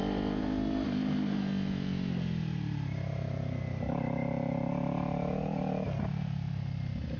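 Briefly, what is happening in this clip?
Kawasaki Ninja 400's parallel-twin engine at speed, its pitch climbing as the throttle is opened and dropping at each gear change and corner entry, several times over.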